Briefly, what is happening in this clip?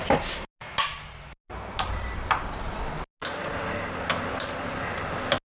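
Light clicks and taps of kitchen utensils and containers during food preparation, heard in short clips cut together with abrupt drops to silence between them.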